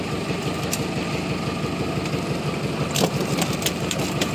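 Boat engine running steadily at idle with a quick, even pulsing. About three seconds in comes a sharp knock, followed by a few quick clicks.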